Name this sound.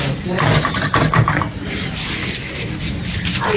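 hair dye brush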